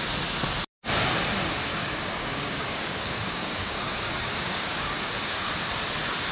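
Steady rushing of Bomburu Falls, a wide waterfall, broken by a brief silent gap about a second in.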